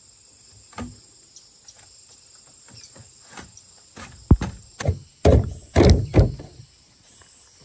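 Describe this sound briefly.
Hollow bamboo poles knocking and clattering as they are handled and fitted onto a bamboo frame, in a few clusters of sharp knocks.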